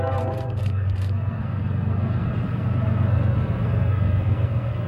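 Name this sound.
freight train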